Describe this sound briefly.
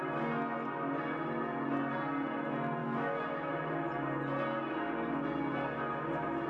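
Peal of several church tower bells swinging together, their strokes overlapping into a continuous ringing that holds steady throughout.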